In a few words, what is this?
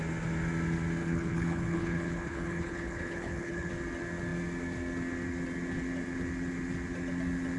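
boat motor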